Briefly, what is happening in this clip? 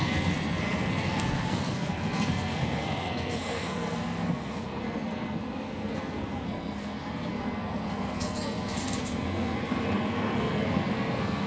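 Cabin sound of a 2011 NABI 40-SFW transit bus under way: its rear-mounted Cummins ISL9 inline-six diesel running steadily, with road and body noise.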